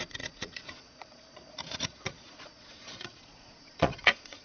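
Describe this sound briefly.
Scattered, irregular knocks and clicks, some sharp, with a steady high-pitched insect drone underneath.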